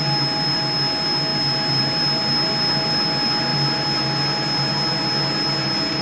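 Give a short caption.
Stepper motors of a DIY CNC router driving the axes along their lead screws in a homing move.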